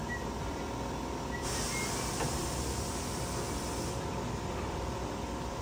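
Vehicle engine running steadily. A high hiss starts suddenly about one and a half seconds in and cuts off about two and a half seconds later.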